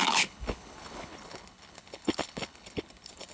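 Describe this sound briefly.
Knife blade scraping a layer of ice off a car's painted body panel.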